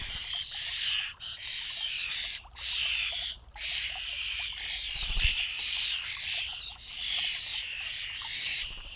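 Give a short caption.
Fledgling European starlings giving harsh, hissing begging calls, one run after another with short pauses.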